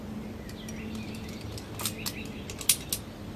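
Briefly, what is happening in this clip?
Scattered light metallic clicks and clinks of climbing gear (carabiners and quickdraws) as a climber moves up a rock face.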